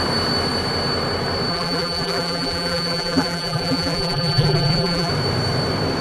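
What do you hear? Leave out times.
Slow-moving diesel freight train: locomotive engine running and cars rolling on the rails.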